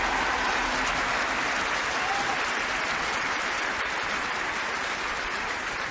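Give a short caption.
Large stadium crowd applauding, slowly dying away.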